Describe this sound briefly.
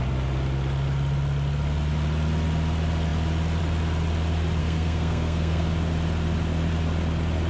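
Cessna 150's four-cylinder engine and propeller going to full power for the takeoff roll.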